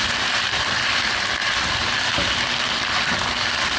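Chicken gizzards and livers sizzling steadily as they fry in oil in a pan, stirred with a silicone spatula, with a few soft scrapes.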